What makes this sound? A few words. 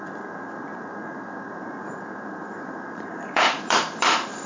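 playing cards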